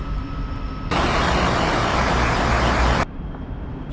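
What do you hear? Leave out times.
Small sharp clicks from a screwdriver working on a navigation-light fitting, over a steady low background rumble.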